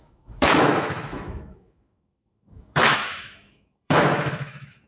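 Three gunshots from other shooters on the range, a second or two apart, each a sharp crack followed by about a second of fading echo off the covered concrete firing line. The first is the loudest.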